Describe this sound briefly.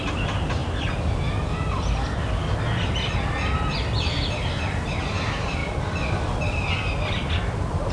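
Many small birds chirping and twittering in a steady background chorus over a low rumble.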